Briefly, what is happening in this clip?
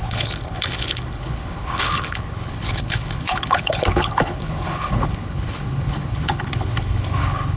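Water being poured onto a freshly potted strawberry plant, dripping and splashing in scattered irregular drops.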